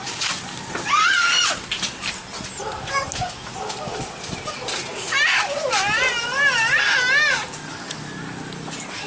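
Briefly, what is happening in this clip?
A dog whining in high, wavering calls.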